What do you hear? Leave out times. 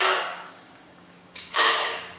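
Small plastic cups and scalloped plastic plates being handled on a tabletop as jelly is served: a run of sharp clicks, knocks and crinkles.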